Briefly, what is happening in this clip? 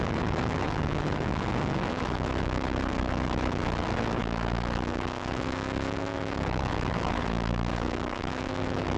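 1984 XD Group C Ford Falcon's V8 running hard in a race, its pitch climbing and falling repeatedly with gear changes and throttle. It is heard from the front bumper under a loud, constant rush of wind noise.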